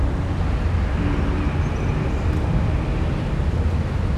Rua 15 de Novembro, Curitiba, Brazil
Sunday morning in the heart of downtown Curitiba, on the top of a building.